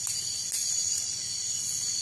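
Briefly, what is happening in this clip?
Night insects such as crickets keep up a steady, high-pitched drone, with scattered sharp snaps and knocks of sticks and fire.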